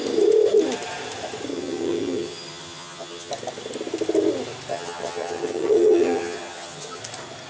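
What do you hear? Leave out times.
Male domestic pigeon courtship-cooing at a hen.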